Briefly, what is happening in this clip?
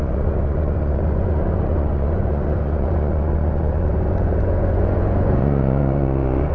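Buell XB12X Ulysses V-twin engine running under way, a steady deep rumble.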